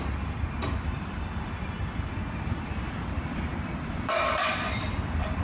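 Two sharp metallic clanks in quick succession near the end, each ringing briefly, over a steady low rumble: metal striking metal under a car on a shop lift.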